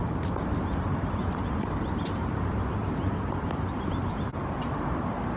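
Tennis ball struck by racket and bouncing on a hard court during a rally: sharp pops about half a second in and one and a half seconds in, then two quicker, fainter ones around three and a half seconds in, over a steady low rumble of wind.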